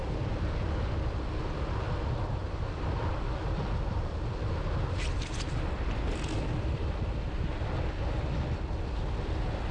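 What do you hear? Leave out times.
Wind buffeting the microphone of a bicycle-mounted camera while riding, a steady low rumble mixed with street traffic.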